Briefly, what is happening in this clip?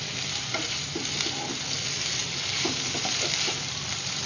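Penne pasta and vegetables in sauce sizzling in oil in a nonstick frying pan as they are stir-fried, with a spatula scraping and tapping against the pan now and then.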